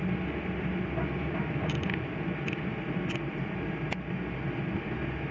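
Air-cooled motorcycle engine running steadily on a freshly fitted 28 mm Koso carburettor while the carburettor's adjusting screw is turned with a screwdriver to tune the mixture; the owner hears a slight hiccup in its running. A few light clicks come through over the hum.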